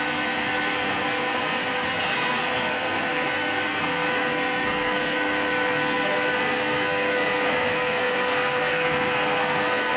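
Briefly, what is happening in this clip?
Amutio Cazeneuve HB725 lathe running with its empty chuck spinning: a steady machine hum with several steady whining tones from the drive, holding an even speed.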